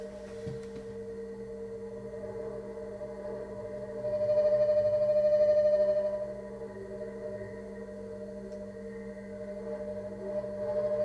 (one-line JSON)
{"title": "Sound Room In Marjaniemi, Hailuoto, Finnland - line tilt installation 05", "date": "2012-05-24 12:53:00", "latitude": "65.04", "longitude": "24.56", "altitude": "8", "timezone": "Europe/Helsinki"}